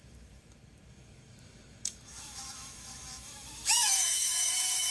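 Four VCI 0702 30,000 kV brushless micro motors on a tiny whoop drone spinning their props. A faint whine starts about two seconds in. Near the end it jumps suddenly to a loud, high, steady whine at full throttle, during a thrust pull.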